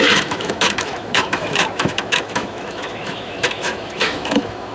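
Aviation snips cutting window screen: an irregular run of short, sharp snipping clicks, with a louder snap just at the start.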